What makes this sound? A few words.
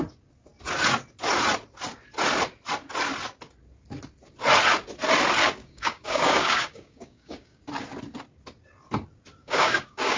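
mortar trowel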